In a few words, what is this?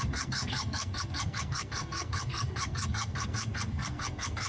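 woodpecker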